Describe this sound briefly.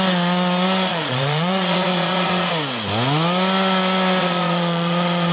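Two-stroke petrol chainsaw at full throttle cutting through a thick log. The engine note holds high through the long cut.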